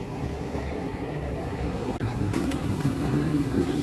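Dubai Metro train carriage rumbling low as it comes to a stop at a station, heard from inside. A few sharp clicks come about two and a half seconds in as the doors open.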